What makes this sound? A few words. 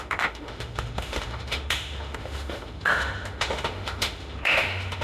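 hand clap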